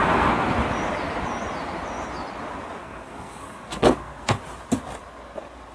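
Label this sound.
whoosh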